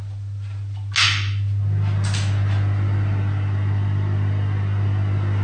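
A sharp click about a second in, then a steady low hum with a rushing whoosh that builds and holds: a bathroom light switched on and its extractor fan starting up and running.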